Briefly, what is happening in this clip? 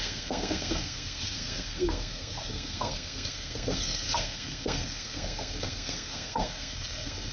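Slotted spatula scraping and knocking irregularly against a wok as ground meat is stirred and browned, over a faint frying sizzle.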